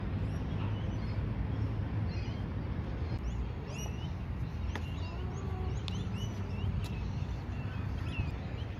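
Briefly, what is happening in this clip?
Many birds chirping and calling in short, quick, curving notes, scattered throughout, over a steady low rumble.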